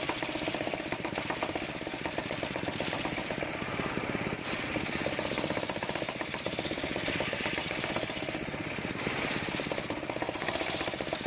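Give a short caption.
Large homemade circular saw bench ripping teak logs, the big blade cutting through the wood under power with a fast, even rattle.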